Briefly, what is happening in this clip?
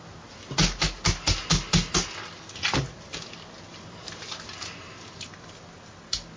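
Hands squeezing and patting a large mass of mixed slime and foam-bead floam: scattered sticky clicks and crackles.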